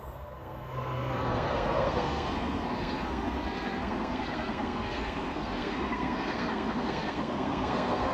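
SNCF TGV Duplex double-deck high-speed trainset passing along the adjacent track. The rumble and wheel noise swell about half a second in and hold steady, with an even, rhythmic clatter of wheels over the rails. The sound begins to fall as the rear power car goes by near the end.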